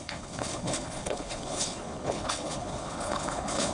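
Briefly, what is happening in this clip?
Irregular taps and knocks on wooden porch boards as a small dog drags a plastic-bagged newspaper across the deck, with footsteps.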